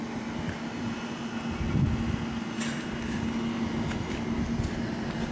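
A water balloon bursting with a single sharp splat on asphalt a couple of storeys below, just before the end. Under it runs a steady low hum.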